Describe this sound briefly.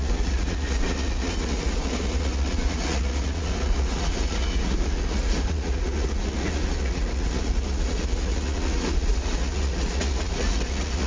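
Freight train of boxcars and tank cars rolling past, a steady, loud rumble of steel wheels on rail with no pause.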